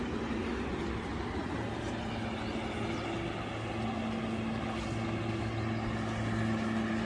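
Steady hum of a distant motor engine, holding one pitch and growing slightly louder toward the end.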